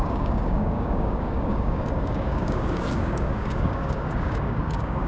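Wind buffeting the microphone: a steady, loud, flickering low rumble, with a few faint ticks in the second half.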